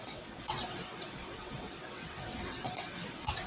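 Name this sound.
computer clicks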